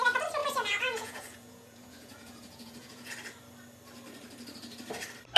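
A woman's wordless, high-pitched vocalising with a wavering pitch for about a second and a half, then quiet with a faint steady hum, and a sharp click near the end.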